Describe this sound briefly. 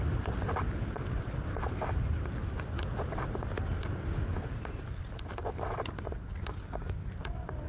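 Footsteps crunching on a sandy dirt path, a steady run of short sharp steps, over a steady low rumble.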